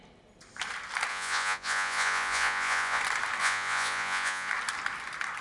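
Audience applauding, many hands clapping at once. It starts just under a second in, holds steady, and fades out near the end.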